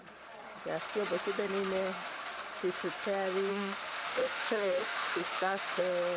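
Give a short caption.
People talking, their voices breaking off and starting again.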